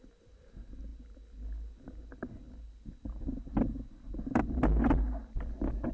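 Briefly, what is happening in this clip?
Underwater water noise as a freediver swims with a speargun: a steady low rumble of moving water with many scattered clicks and knocks.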